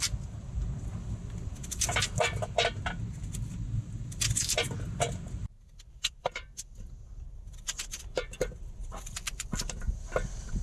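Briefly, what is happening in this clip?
Knife peeling and cutting a raw potato by hand: small scrapes and clicks at irregular intervals, with pieces dropping into a metal pot.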